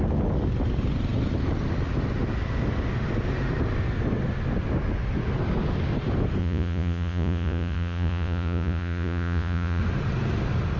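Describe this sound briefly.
Road and traffic noise from a moving vehicle, with heavy wind buffeting on the microphone: a steady low rumble. Faint higher tones pass by now and then.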